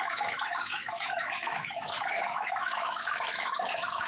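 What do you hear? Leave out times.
Water splashing and trickling steadily down a small homemade tiered tabletop waterfall of stacked basins.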